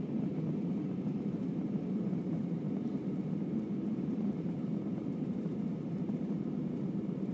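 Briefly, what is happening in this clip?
Airbus A320 jet engines and rolling noise heard from inside the cabin as the airliner moves along the runway, a steady, loud, low engine noise that holds level throughout.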